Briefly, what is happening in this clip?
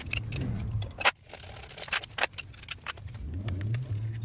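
Arc welding of steel.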